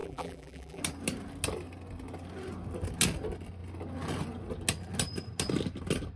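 Two Beyblade Burst spinning tops battling in a plastic stadium, with irregular sharp plastic clicks and knocks as they collide with each other and the stadium walls.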